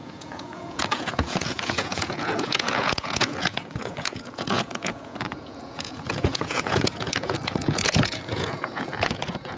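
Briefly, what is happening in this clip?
Cats crunching and chewing fried chicken.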